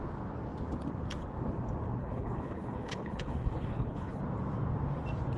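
Steady low rumble of wind and water on open water around a small fishing boat, with a few short light clicks.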